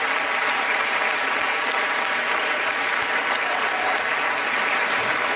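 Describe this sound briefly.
Audience applauding steadily.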